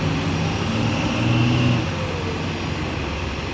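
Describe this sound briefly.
Diesel engines of heavy machinery (mobile cranes and a tracked excavator) running steadily.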